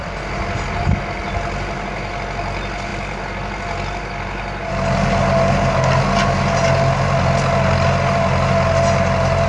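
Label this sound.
tractor engine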